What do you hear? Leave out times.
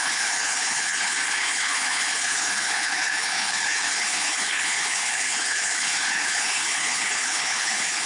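Handheld electric hot-air dryer running steadily at one speed with a faint whine, blowing on wet paint to dry the layers of an art-journal page.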